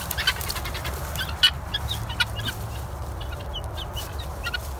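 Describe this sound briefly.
A flock of 15-week-old guinea fowl calling, many short scattered chirps over a low steady rumble.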